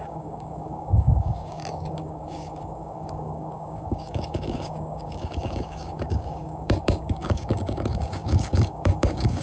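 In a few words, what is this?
eyeshadow scraping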